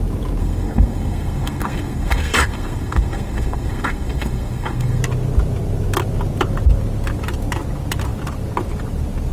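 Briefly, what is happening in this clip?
Close handling noise: irregular light clicks and taps of small objects being handled.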